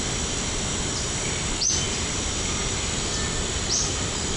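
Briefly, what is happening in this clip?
Forest ambience: a steady, high insect drone.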